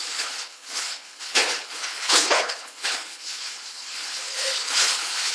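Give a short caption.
Intermittent rustling and handling noises in short, irregular bursts while someone searches for a bag.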